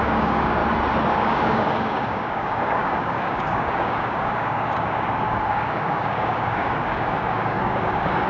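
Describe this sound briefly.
Highway traffic with a semi-truck passing: a steady rush of tyre and engine noise.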